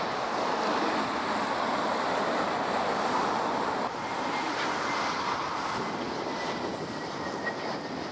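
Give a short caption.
Steady jet noise from Airbus A320-family airliners flying low on final approach to land, loud and continuous.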